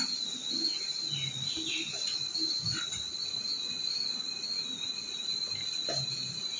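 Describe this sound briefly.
A steady high whistle that wavers slightly and drifts a little lower in pitch, with scattered light clinks of a spoon against steel idli mould plates as batter is spooned into the cups.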